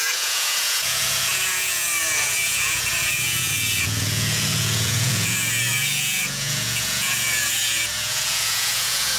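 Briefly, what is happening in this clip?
Angle grinder with a cut-off disc cutting through the welded steel shell seam of an LG reciprocating refrigerator compressor.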